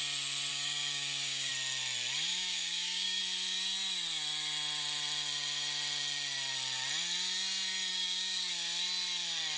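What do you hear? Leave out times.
Petrol chainsaw running at full throttle cutting into a tree stump, its pitch dipping each time the chain bites into the wood.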